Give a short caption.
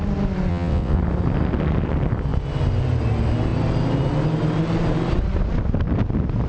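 DJI Phantom quadcopter's motors and propellers humming steadily, heard from the GoPro mounted on the drone, with wind buffeting the microphone.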